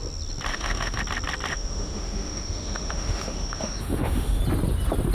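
An insect's steady, high-pitched buzz over quiet forest background, cutting off abruptly about three and a half seconds in. A quick run of faint clicks comes about half a second in.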